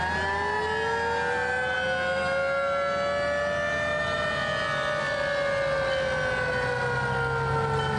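A vintage fire engine's mechanical siren winds up to a peak about half a second in, then slowly winds down in pitch as it coasts. A truck engine runs low underneath.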